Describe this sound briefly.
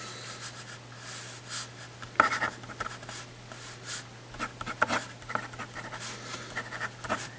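Fountain pen nib scratching across paper.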